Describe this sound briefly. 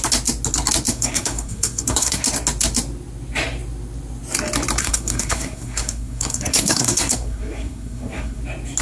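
Typing on a laptop keyboard: bursts of rapid key clicks broken by short pauses, over a steady low hum.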